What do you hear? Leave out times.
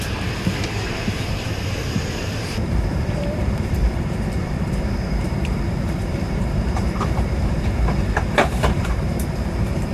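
Steady low rumble of cabin noise aboard an Airbus A220-300 parked at the gate during boarding, with passengers' voices in the background.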